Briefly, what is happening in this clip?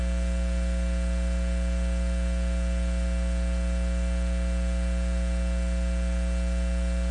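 Steady electrical mains hum, a low buzz with many evenly spaced overtones, unchanging throughout.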